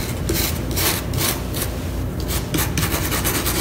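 Small wire brush scrubbing the nose and lip line of a whitetail deer mount in quick repeated strokes, with a short pause a little past halfway: the bristles are working dried glue out of the lip line.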